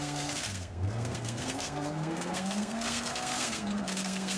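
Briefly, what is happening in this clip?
Nissan Primera Group F rally car's engine, heard from inside the cockpit, accelerating hard on a gravel stage.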